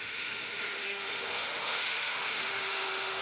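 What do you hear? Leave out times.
Boeing 767-300ER freighter's twin turbofan engines whining at low power as the jet rolls past on the runway.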